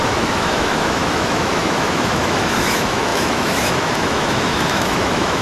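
Mountain trout stream rushing steadily over riffles: a constant, even hiss of flowing water, with a few faint ticks about halfway through.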